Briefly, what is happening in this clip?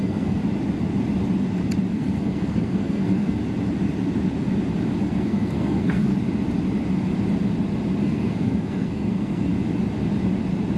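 Steady low drone of a Boeing 777-300ER taxiing, heard inside the cabin: its GE90 jet engines at taxi power, with a rolling rumble.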